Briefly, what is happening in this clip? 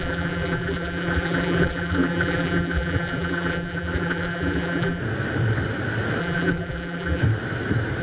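Car driving along the road: steady tyre and road noise with the engine humming underneath, and wind buffeting the camera's microphone.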